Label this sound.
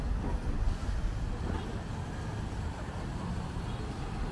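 road traffic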